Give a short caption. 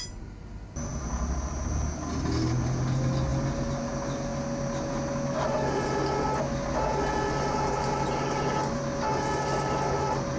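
A few metal clicks as a tool is fitted in a milling machine's spindle.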